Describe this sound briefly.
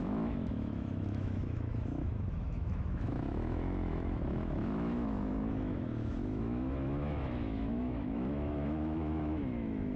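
Dirt bike engine being ridden hard off-road, revving up and down over and over.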